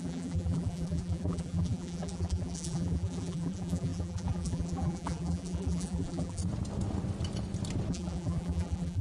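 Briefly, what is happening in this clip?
Crackling fireplace: a steady low rumble of the fire with many small crackles and scattered sharp pops and snaps.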